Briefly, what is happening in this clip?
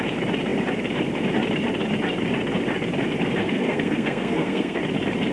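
South Maitland Railways 10 class 2-8-2 tank steam locomotive working a coal train, its steady exhaust and the rumble of the wagons growing gradually louder.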